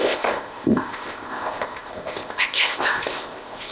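A knife slicing through packing tape along a cardboard box's seam, with cardboard scraping and rustling and a sharp snap a little under a second in as the tape or flap gives.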